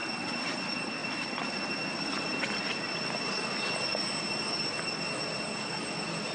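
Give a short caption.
Steady outdoor ambience: a constant high-pitched drone of two even whining tones over a background hiss.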